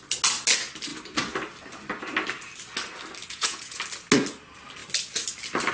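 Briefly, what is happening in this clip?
Duct tape pulled off the roll and torn in a string of short, rasping rips, with small handling clicks.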